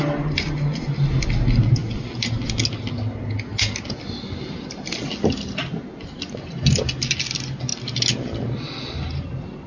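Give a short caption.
Small clicks and taps of a precision screwdriver and hands working a diecast model car apart.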